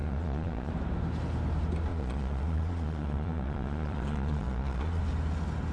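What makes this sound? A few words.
boat engine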